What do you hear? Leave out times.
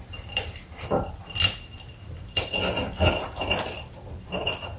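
Fork and butter knife cutting a flaky croiffin on a ceramic plate: crackle of crisp pastry layers with scattered clicks and scrapes of metal cutlery on the plate.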